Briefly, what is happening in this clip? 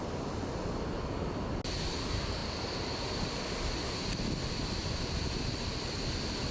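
Steady rush of water pouring over a river dam spillway, with wind noise on the microphone.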